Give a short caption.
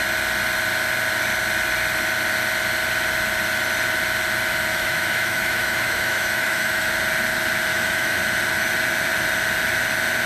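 Milltronics RW15 CNC vertical machining center running, giving a steady high-pitched motor whine that holds one pitch throughout.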